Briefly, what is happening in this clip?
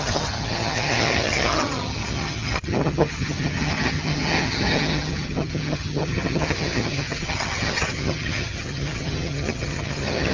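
Wind rushing over a phone's microphone while riding downhill, with the steady hiss and scrape of sliding over packed snow.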